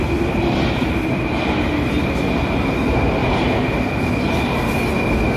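An Ezh-3 Moscow metro train standing in the station with its doors open: its equipment gives a steady high whine over a low, even rumble.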